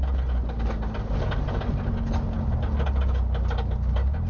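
BMW E36's engine running steadily at low revs, heard from inside the cabin, with a slight rise in pitch near the end.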